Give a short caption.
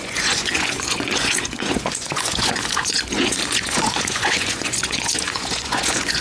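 Close-miked crunching and chewing as two people bite into breaded boneless chicken wings, an irregular stream of crisp crackles.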